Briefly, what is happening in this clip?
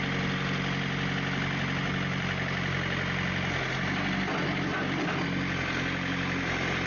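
2005 John Deere 110 tractor loader backhoe's 43 hp diesel engine running steadily while the machine is driven on gravel.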